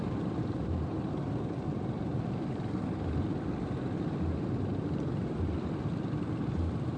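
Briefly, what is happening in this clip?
Motorised wooden fishing boats' engines running steadily as the boats pass, a continuous mechanical drone with a low, uneven pulsing.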